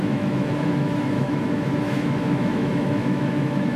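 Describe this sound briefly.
Gas forges running with a loud, steady noise and an even hum.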